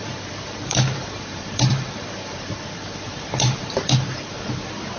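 Computer mouse clicking: four short, sharp clicks spread over a quiet room tone.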